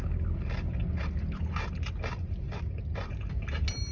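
Close-up eating sounds: a mouthful of siomay being bitten and chewed, with a metal spoon scraping the plate. Near the end the spoon strikes the ceramic plate with a sharp clink that rings briefly.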